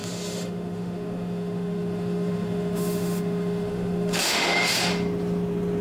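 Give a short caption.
Steady machine hum with brief whirring, rustling bursts.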